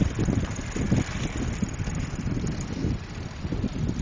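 Wind buffeting the microphone of a camera moving along with a bicycle: a rough, uneven low rumble that rises and falls in gusts.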